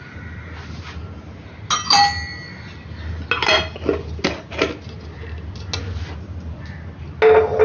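Steel kitchen vessels and containers clinking and knocking together as they are handled, about six separate strikes with the loudest cluster about three and a half seconds in; two of them ring briefly.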